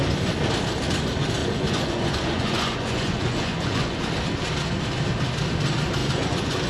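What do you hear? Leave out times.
A passenger express train running on its track, heard from aboard a moving coach: a steady, loud rumble of wheels on rails with the clickety-clack of rail joints.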